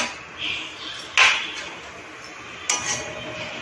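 A metal slotted spoon knocking against a kadhai: three sharp clinks about a second and a half apart, the middle one the loudest with a short ring.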